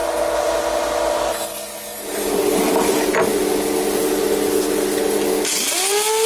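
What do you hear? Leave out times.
Small high-speed power tool running against the blued, pitted steel of an axe head, in short edited clips.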